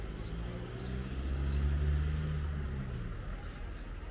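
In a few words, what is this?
vehicle engine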